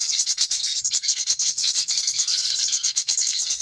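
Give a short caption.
Dense, unbroken chorus of many small wild birds chirping and twittering rapidly all at once, high-pitched and loud. A bird-lure recording of noisy small birds, played to draw wild small birds in.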